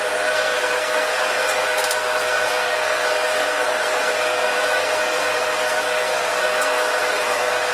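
Metal lathe running steadily with a carbide-insert tool cutting a step on a tractor steering shaft: a constant motor and drive tone over the hiss of the cut.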